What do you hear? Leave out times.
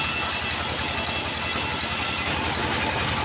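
Sawmill running steadily with a fast, even engine pulse while its blade rips lengthwise through a log.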